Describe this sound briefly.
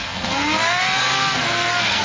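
Two-stroke engine of an X3 side-by-side converted to skis and a snowmobile track, revving hard as it is driven through snow.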